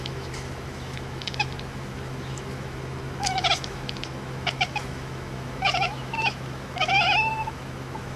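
Domestic cat giving a string of short, high meow-like calls, about five of them a second or so apart, over a steady low hum.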